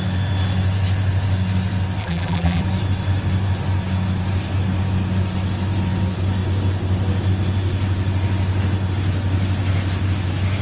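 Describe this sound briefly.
CSX diesel freight train passing close by: a steady low locomotive drone over the rolling noise of wheels on the rails.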